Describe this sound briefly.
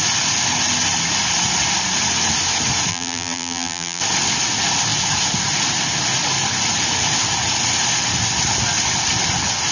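Fountain water falling steadily into a shallow pool, an even splashing hiss.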